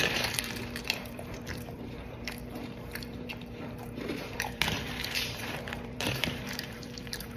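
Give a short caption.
Close-up chewing of Cap'n Crunch cereal, with irregular crunches as mouthfuls are bitten and ground. A faint steady hum runs beneath.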